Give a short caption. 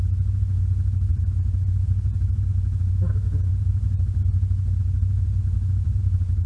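An ATV engine running as a steady, deep drone that does not change in pitch.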